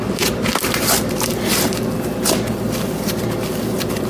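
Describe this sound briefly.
Icee cream texture slime being handled, pressed and pulled on a tile counter, giving scattered crackling clicks and small pops.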